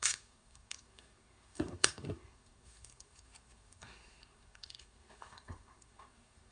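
Plastic Lego bricks being handled and pressed together, giving a few sharp clicks. The loudest comes about one and a half seconds in, followed by quieter scattered ticks.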